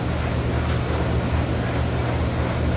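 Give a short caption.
IPSO WE165 washer-extractor's drive motor turning the drum clockwise with a steady low hum, working again now that the bad contactor has been replaced.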